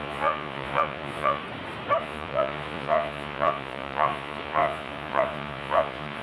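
Young beagle yipping over and over, about two short, high cries a second, over a steady background noise.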